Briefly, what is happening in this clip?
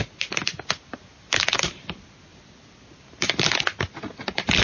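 Clear plastic bag around a plastic model-kit parts sprue crinkling and crackling in handled bursts, with short quiet gaps between them.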